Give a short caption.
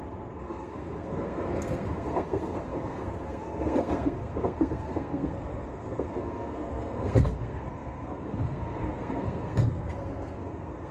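Tobu Skytree Line commuter train running at speed, heard from inside the carriage.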